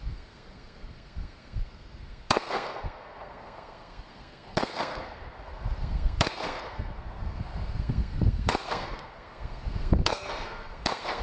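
Six shots from a Kahr CM9 9mm pocket pistol, fired one at a time one to two seconds apart, the first about two and a half seconds in. A brief metallic ring follows the fifth shot.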